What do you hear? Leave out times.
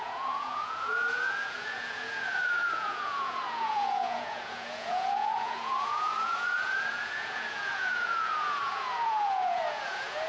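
A siren wailing slowly.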